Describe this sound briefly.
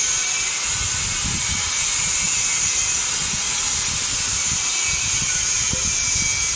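Steady background hiss with an uneven low rumble beneath it, unchanging throughout.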